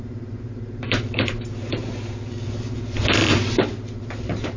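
Small creaks and clicks of a person moving about and handling things, with a short rustling scrape a little after three seconds, over a steady low hum.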